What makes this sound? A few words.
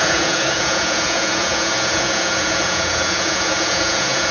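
CNC router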